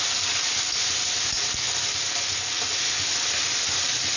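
Carrots, green peas and onion sizzling in hot oil in a metal kadhai as a metal spatula stirs them, with a few sharp clicks of the spatula against the pan, about one and a half seconds in.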